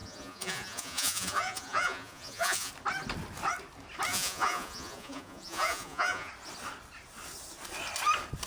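Dog giving short whining yelps that rise and fall in pitch, a dozen or so at an irregular pace of about one or two a second.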